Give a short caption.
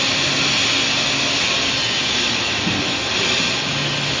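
Homemade 1-ton hydraulic cargo lift lowering its carriage: a steady mechanical running noise.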